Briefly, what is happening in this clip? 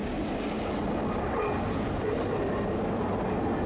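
Freight train cars rolling past at steady speed: a continuous rumble of steel wheels on rail with clickety-clack over the rail joints.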